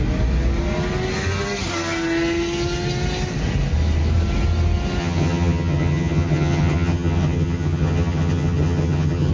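A Suzuki GSX-R sportbike overtaking at well over 100 mph, its engine whine dropping sharply in pitch as it passes about one and a half seconds in, then fading away ahead. Heard from inside a moving car over steady road rumble.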